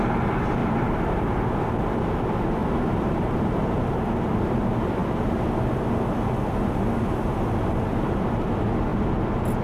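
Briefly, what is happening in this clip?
Steady road and tyre noise with engine hum inside a moving car, picked up by a dashcam microphone.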